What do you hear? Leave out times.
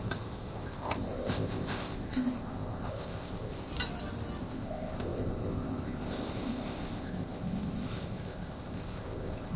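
Food sizzling on a flat-top griddle.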